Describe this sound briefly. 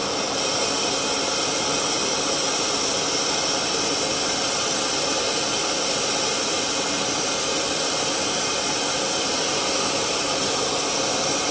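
Kiln burner firing with a steady rushing hiss, the sound of a kiln at full temperature.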